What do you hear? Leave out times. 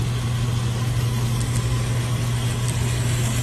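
N-gauge model electric train running along the track: a steady hiss from the wheels on the rails over a low steady hum, with a few faint clicks.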